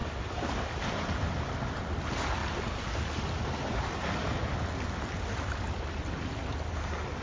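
Sea waves washing against rocks and breaking over a breakwater: a steady rush of surf with a few slightly louder surges.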